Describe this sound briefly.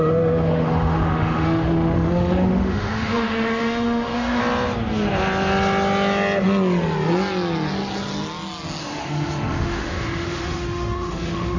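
Race car engine running on the circuit.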